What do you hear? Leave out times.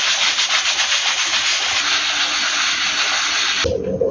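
Pressure cooker on a gas hob venting steam through its rocking weight valve.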